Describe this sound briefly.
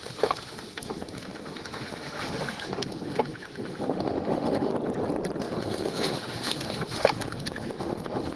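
Water sloshing and splashing around an elephant wading through swampy water, with scattered knocks and wind buffeting the microphone.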